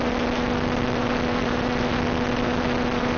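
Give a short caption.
Electric motor and propeller of a Volantex Ranger EX R/C plane droning steadily under a constant hiss, heard over the plane's video downlink.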